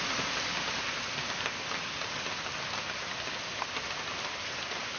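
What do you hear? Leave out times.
Heavy rain falling steadily on grass and wet ground, an even hiss of drops.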